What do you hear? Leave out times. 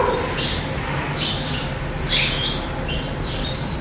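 Young canaries chirping in a cage: many short, high chirps and calls at an irregular pace, with a few longer, louder calls among them.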